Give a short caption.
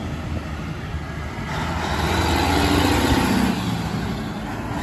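Heavy diesel trucks driving past, engines and tyres rumbling.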